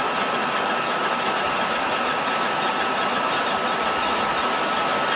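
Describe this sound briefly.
Steady machine noise.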